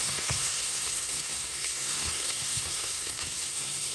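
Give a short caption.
Steak frying in a hot pan.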